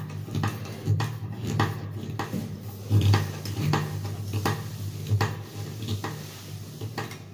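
Screwdriver tightening the central screw through a chrome sink drain strainer into the siphon below, with repeated metallic clicks and scrapes, about two a second, as the screw is drawn tight to seal the drain.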